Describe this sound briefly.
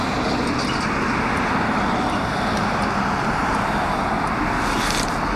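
Steady road-traffic noise: a work truck towing a trailer and cars driving past close by.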